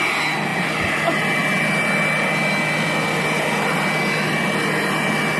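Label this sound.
leaf blower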